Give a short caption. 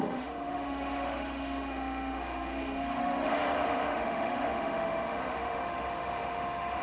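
BMW M3 Competition's S55 twin-turbo straight-six starting: a brief crank.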